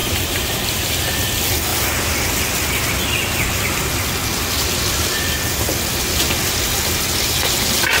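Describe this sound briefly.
Soft, steady hiss of water spraying from a hose watering wand onto trays of hydrangea cuttings.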